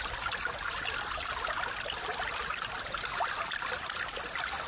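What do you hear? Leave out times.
Shallow stream rippling steadily over rocks.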